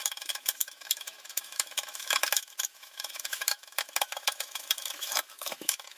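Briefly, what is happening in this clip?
Screwdriver turning small screws into the metal chassis of an RV 671 aircraft navigation receiver during reassembly: an irregular run of small metallic clicks, scrapes and clinks, with no long pauses.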